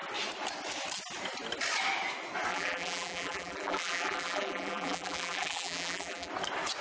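Fast hand work with adhesive tape: tape rasping off the roll and being wrapped around small plastic parts, with a busy run of clicks and rattles from the parts and the tape machine.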